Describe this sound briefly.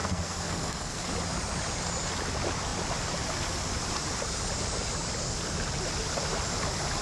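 Steady rush of river water flowing over a shallow submerged stone walkway.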